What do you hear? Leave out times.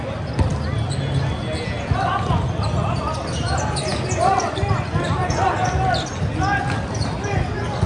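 Volleyball play in a large, echoing hall: players shouting and calling over a din of many voices, with the ball being struck now and then.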